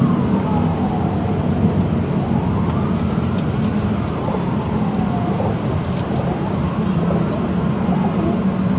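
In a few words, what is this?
siren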